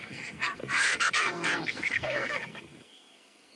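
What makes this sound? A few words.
vulture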